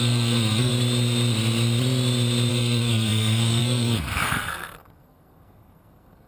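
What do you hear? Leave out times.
Parrot AR.Drone quadcopter's motors and propellers running in a low hover: a buzzing hum with a high whine above it, its pitch wavering up and down as the throttle changes.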